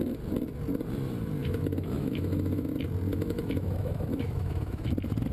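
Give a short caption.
Dirt bike engine being ridden hard, its pitch rising and falling as the throttle is worked.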